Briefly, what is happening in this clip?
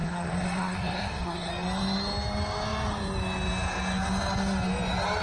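QQ Cap 232EX RC aerobatic model plane in flight, its electric motor and propeller making a steady buzzing drone.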